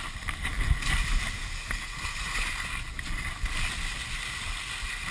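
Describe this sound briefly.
Telemark skis scraping and hissing over firm snow through a run of turns, the hiss swelling and fading with each turn, over a low rumble of wind on the chest-mounted camera's microphone.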